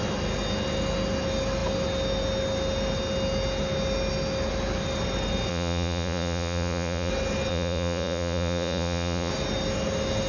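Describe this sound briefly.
Olive oil mill machinery running: a steady loud drone with a constant whine.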